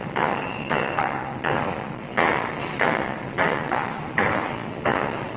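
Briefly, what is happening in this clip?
Table tennis rally.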